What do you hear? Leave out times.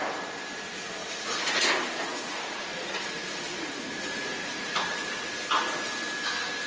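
Factory workshop noise: sharp metallic clanks, like hammer blows on metal.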